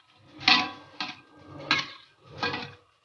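Metal spatula scraping and clinking against a wire spider strainer and wok while pushing fried peanuts into the strainer to drain them: about six short, faint strokes at uneven intervals.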